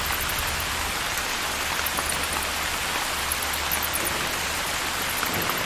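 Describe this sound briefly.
Steady rain falling through a thunderstorm, with low thunder rumbles.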